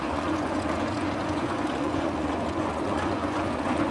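Race car engines running, a steady rumble.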